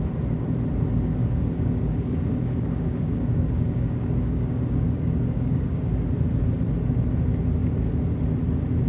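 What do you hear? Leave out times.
Jeep Liberty driving steadily on a snow-covered road, heard from inside the cabin: a steady engine hum with tyre and road noise.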